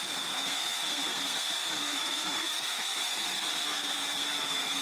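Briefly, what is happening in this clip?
A homemade CNC router's spindle running steadily with a high whine as its bit carves into a wooden board, with a lower tone that wavers as the cut goes on.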